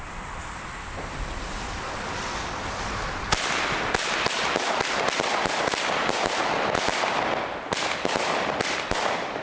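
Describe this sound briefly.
Xplode 'Leider Geil' firework battery firing.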